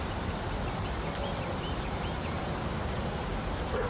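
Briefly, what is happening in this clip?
Steady low outdoor rumble.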